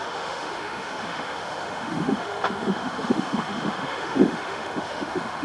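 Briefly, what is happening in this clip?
JCB JS205SC crawler excavator's diesel engine running steadily at a distance.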